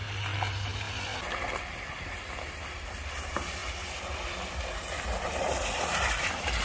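Mercedes-Benz GL-class V8 SUV driving slowly up over slushy, icy ground and pulling alongside: a low engine sound and the hiss of tyres in the slush, growing louder as it comes close near the end.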